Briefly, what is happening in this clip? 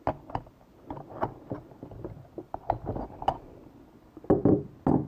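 Irregular metal clinks, clicks and knocks of hand tools being handled: a pulley removal tool being fitted onto the driven pulley shaft of a CVT transaxle and two wrenches working on it to loosen the pulley nut.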